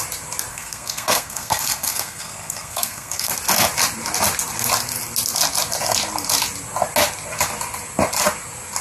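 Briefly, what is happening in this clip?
Scissors cutting through clear packing tape on a cardboard box, heard as irregular snips, scrapes and crinkles of tape and cardboard.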